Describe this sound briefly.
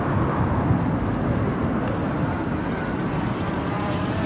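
Steady outdoor street noise with a low rumble, as of traffic around a busy car park.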